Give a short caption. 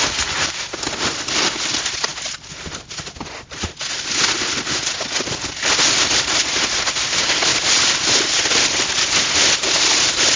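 White tissue paper and honeycomb kraft paper wrapping being pulled out and unwrapped by hand, rustling and crinkling.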